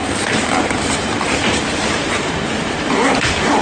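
Scattered short rustles and knocks as a massage-chair seat cushion in its leather cover is handled and its hose is pulled through the cover, with a quick cluster of them near the end.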